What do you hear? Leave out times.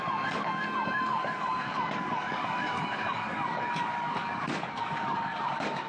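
Several emergency-vehicle sirens sounding at once, their overlapping tones sliding slowly up and down.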